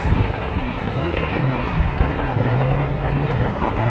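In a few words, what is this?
motorboat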